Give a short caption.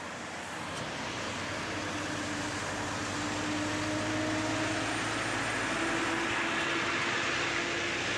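Heavy-haul truck's diesel engine and the tyres of its long multi-axle trailer, growing louder as the rig approaches and passes, with a steady engine drone.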